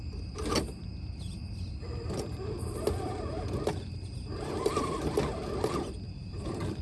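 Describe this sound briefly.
Laegendary Grando 1:10 RC trail crawler whirring in stop-start bursts from its electric motor and geared drivetrain as it crawls over stone steps.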